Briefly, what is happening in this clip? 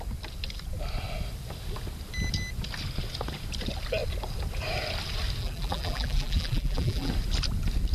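Wind buffeting the microphone, with choppy water slapping and knocking against the fishing kayak's hull.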